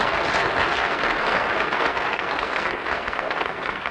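Studio audience laughing and applauding, easing off slightly near the end.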